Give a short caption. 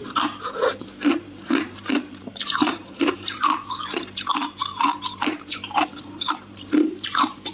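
A person biting and chewing hard clear ice close to the microphone: a rapid, uneven run of sharp crunches and cracks.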